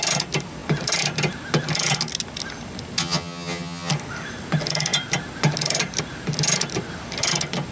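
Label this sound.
ratchet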